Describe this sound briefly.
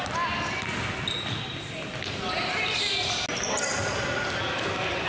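Live game sound in a gymnasium: a basketball bouncing on the hardwood floor, sneakers squeaking in short high chirps, and players' voices calling out.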